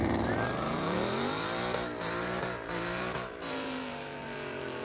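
Ford Mustang engine revving hard as the car launches with its rear tires spinning and smoking. The pitch climbs over the first couple of seconds, wavers up and down in the middle, then holds steadier and a little quieter near the end.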